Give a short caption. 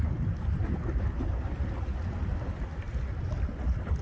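Wind buffeting the microphone in an uneven low rumble, over choppy water.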